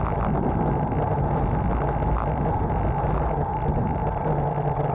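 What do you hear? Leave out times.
Steady rumble and hum of a bicycle ride on an asphalt road, picked up by a bike-mounted camera.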